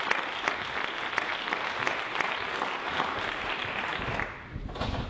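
An auditorium audience applauding, a dense patter of many hands clapping that dies away about four and a half seconds in.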